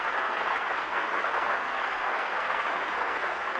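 Radio studio audience applauding steadily.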